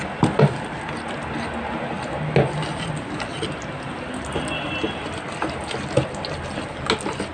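Wire whisk stirring thick cornmeal batter in a plastic container: a steady wet swishing, with a few sharp knocks of the whisk against the container, the loudest about two seconds in. The batter is beginning to thicken.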